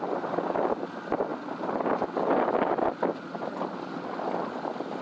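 Wind buffeting the microphone aboard a boat: a rough rushing noise that swells and dips unevenly.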